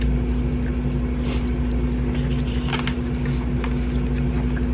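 Steady mechanical hum with a constant tone in it, like a room appliance running. Over it come a few short, sharp mouth clicks of close-up chewing on corn on the cob.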